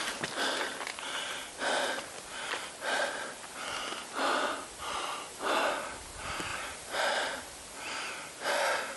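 A person breathing hard and rhythmically, heavy in-and-out breaths about three every two seconds, from the exertion of climbing a steep rocky mountain trail.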